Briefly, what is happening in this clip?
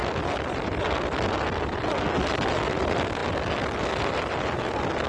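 Steady rush of wind buffeting the microphone, mixed with engine and tyre noise from a moving vehicle.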